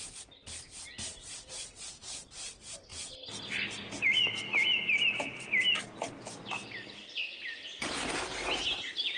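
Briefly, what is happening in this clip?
A stiff paintbrush sweeps sand across a hard plastic tray in quick, repeated scratchy strokes, with birds chirping throughout.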